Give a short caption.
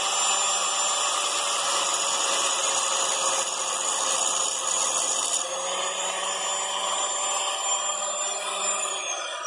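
Electric angle grinder running at speed and grinding into the steel inner race of a wheel bearing stuck on the hub.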